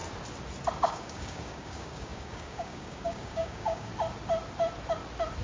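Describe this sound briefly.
Mark Prudhomme bocote-wood trumpet turkey call played.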